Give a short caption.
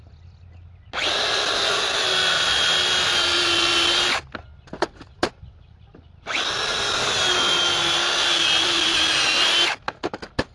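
Cordless circular saw cutting repeated kerfs into a pressure-treated 4x4 post to notch it.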